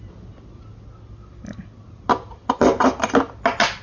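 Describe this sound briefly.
Sharp metallic clicks and clacks of a £1 coin and a small magnet knocking together and against a tabletop.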